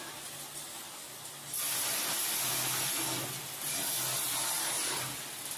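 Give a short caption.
Stainless steel octagonal drum of a peanut frying line running.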